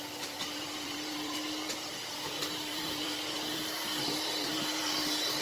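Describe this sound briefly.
Stick vacuum cleaner running steadily over the floor, a constant motor hum and airflow hiss with scattered sharp clicks and knocks.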